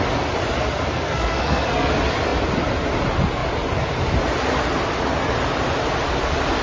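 Steady rushing noise of a burning gas leak: gas escaping under pressure and burning as a tall jet of flame, unbroken throughout.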